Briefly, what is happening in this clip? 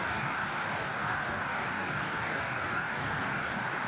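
Muddy flash-flood water rushing steadily down a rocky stream bed, an unbroken rushing noise.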